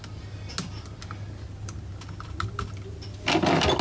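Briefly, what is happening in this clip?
Scattered small plastic clicks and taps of laptop parts being handled and fitted during reassembly of an HP EliteBook 840 G3.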